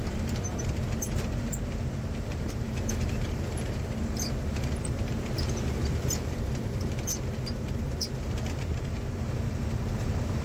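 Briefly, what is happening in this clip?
Diesel engine and road noise of a sixteen-tyre truck, heard from the cab while driving: a loud, steady low drone with no change in engine speed.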